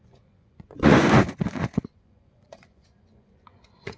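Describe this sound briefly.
Cardboard packaging being handled and opened: rustling, light taps and clicks.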